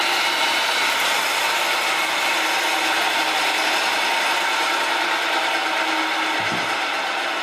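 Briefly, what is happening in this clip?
DeWalt cordless drill spinning a lawnmower blade up to speed on its balancing shaft.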